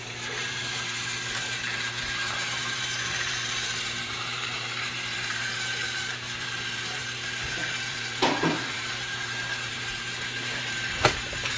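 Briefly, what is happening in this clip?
Battery-powered toy train's small motor and gears whirring steadily.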